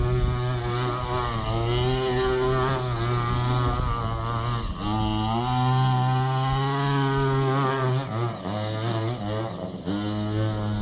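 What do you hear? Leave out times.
Small two-stroke petrol engine of a 1:5 scale RC monster truck running under load, its pitch rising and falling again and again as the throttle is worked.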